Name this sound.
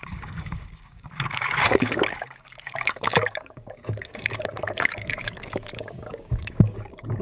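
water splashing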